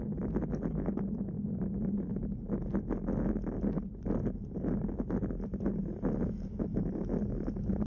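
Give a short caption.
Wind buffeting the microphone and tyre rumble on tarmac from a camera mounted on a bicycle climbing a steep hill.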